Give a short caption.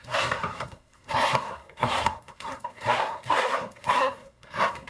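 Power drill working into a wooden board overhead.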